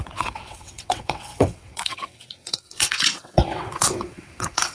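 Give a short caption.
Chewing a raw beeswax crayon close to the microphone.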